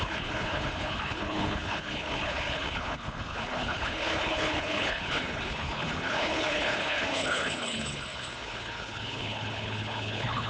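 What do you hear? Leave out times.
Lancia Stratos HF's Ferrari Dino V6 engine pulling hard through the gears. The pitch climbs steadily several times, each climb cut off by a sharp drop at an upshift. Later it falls away and quietens as the car slows and changes down.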